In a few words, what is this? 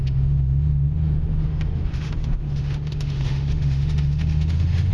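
car engine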